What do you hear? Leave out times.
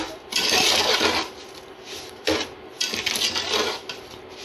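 Slotted metal spatula scraping and stirring sugar in oil around the bottom of an aluminium pot, in irregular strokes with sharp clicks of metal on metal. The sugar is being mixed to start a syrup.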